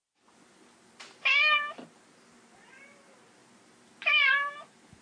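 A cat meowing: two loud, short meows about three seconds apart, with a faint, shorter call between them.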